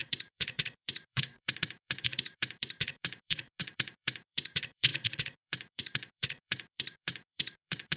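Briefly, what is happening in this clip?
Typing on a computer keyboard: rapid, uneven keystrokes with a few short pauses, as code is entered.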